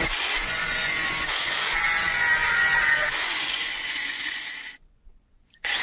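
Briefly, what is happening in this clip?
Electric angle grinder with an abrasive disc running and grinding the steel of a rusty axe head, its whine wavering in pitch as the disc is pressed and eased off.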